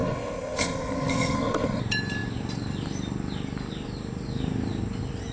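Small birds chirping in short, repeated downward-sliding notes over a steady low background rumble, with a single sharp click about one and a half seconds in.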